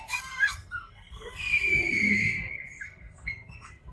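A young child's high-pitched squeal, held for about a second and a half and falling slightly in pitch, after a few short squeaky vocal sounds.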